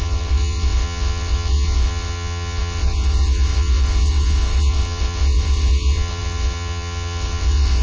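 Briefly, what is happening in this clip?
Loud, steady electrical mains hum: a low, constant buzz with a stack of steady overtones above it that stays unchanged throughout.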